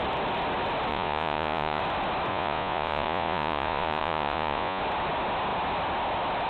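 Freight train of covered wagons rolling past at speed: a loud, steady rush of wheels on the rails with no break.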